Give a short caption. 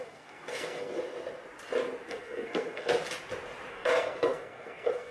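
Empty tin cans knocking and clinking against each other as a strap is pulled around a stack of them.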